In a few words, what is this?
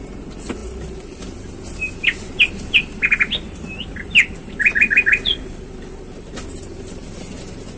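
bird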